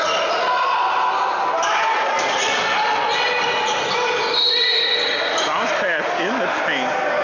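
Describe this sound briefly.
Live basketball play in a gym: the ball bouncing on the hardwood court, with players and spectators talking and shouting throughout, echoing in the hall.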